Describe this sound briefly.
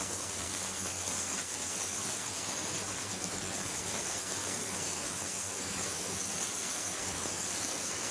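Ultrasonic tank running with its liquid circulating.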